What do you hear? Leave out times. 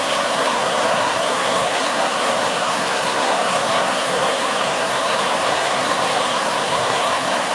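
Fast floodwater rushing and churning into whitewater over the edge of a concrete slab: a loud, steady rush without breaks.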